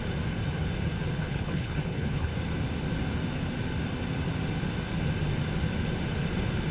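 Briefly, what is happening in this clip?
Steady rush of airflow inside a glider cockpit on aerotow, mixed with the even drone of the tow plane's engine ahead; the sound holds constant throughout.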